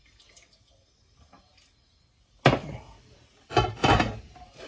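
Cookware being handled: a ceramic bowl taken out of a steamer pan and the glass lid set back on the pan. Quiet small clicks, then three sharp clacks in the second half.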